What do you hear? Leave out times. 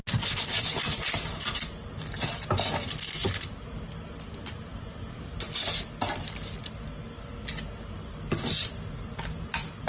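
Kitchen tongs clicking and scraping on a parchment-lined baking tray as food is lifted off and set onto a plate.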